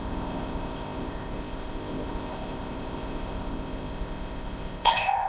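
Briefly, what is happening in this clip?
A steady low rumble of background noise with no clear source.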